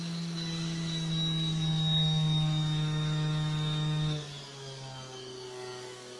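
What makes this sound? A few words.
spindle motor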